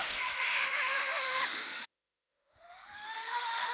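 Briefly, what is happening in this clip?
Twin Leopard 3660 brushless motors (2770 Kv, on 4S) of a Dragon Hobby Mini Cat 820 EP RC catamaran whining at high speed over the hiss of spray, the pitch rising and falling as the boat runs past and the throttle changes.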